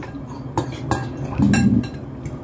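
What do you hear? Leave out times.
Forks and spoons clinking and scraping against a glass serving dish and plates while eating.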